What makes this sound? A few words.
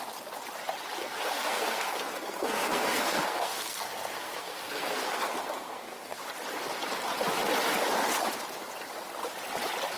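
ocean waves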